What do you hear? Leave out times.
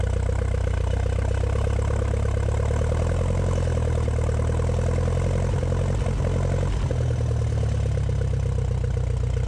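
The four-cylinder petrol engine of a 1950 Ferguson TED20 tractor runs steadily as it drives.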